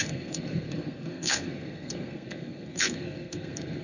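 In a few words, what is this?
masking tape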